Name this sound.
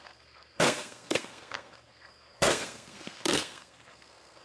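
firework cake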